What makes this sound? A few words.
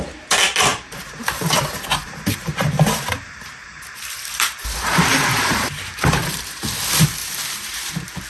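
diaper pail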